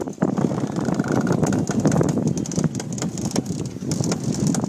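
Wind buffeting the microphone and water rushing past the hull of a sailboat under way, with irregular clicks and knocks from a crew member working a sheet winch and its line.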